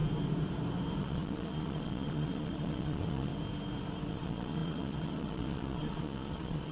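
Steady mechanical background hum holding a few constant tones, with a short sharp clack at the very end.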